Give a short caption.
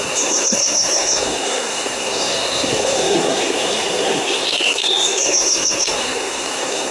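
Small songbird calling over a steady outdoor background noise.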